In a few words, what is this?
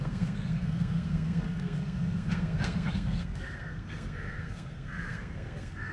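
crow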